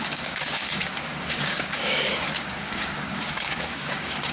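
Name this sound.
trading cards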